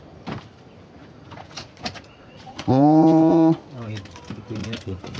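A man's voice: a loud, drawn-out exclamation of about a second, about two and a half seconds in, followed by quieter talk, with a few faint knocks in between.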